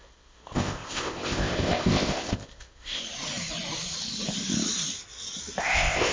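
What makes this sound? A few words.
marker pen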